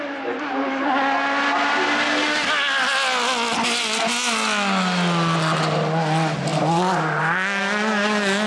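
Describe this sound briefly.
Sports-prototype race car engine driven hard up a hill climb, its high-revving note climbing in pitch under acceleration and dropping as the car slows for the bends, several times over.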